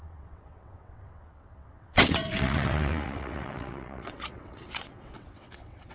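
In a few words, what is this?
gunshot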